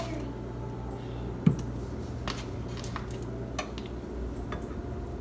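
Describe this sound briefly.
Scattered light clicks and knocks of a spatula and cereal in a frying pan as it is stirred.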